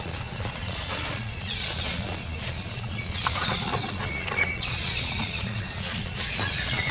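Outdoor ambience with many short, high chirps and squeaks from small animals over a steady high-pitched whine, with a faint low hum underneath.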